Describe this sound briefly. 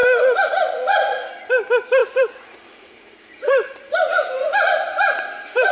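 Hoolock gibbons singing: fast series of loud whooping notes that rise and fall in pitch, several voices overlapping.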